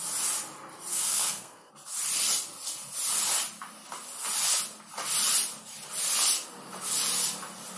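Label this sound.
blackboard eraser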